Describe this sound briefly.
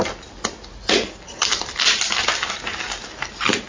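Hands crushing and squeezing blocks and loose powder of gym chalk (magnesium carbonate), making irregular soft crunches and crumbles, with quieter spells between the handfuls.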